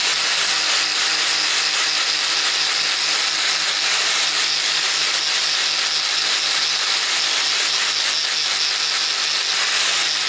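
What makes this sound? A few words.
angle grinder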